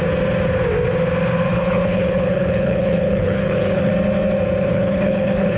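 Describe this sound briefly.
FPV quadcopter's brushless motors and propellers whining steadily in flight.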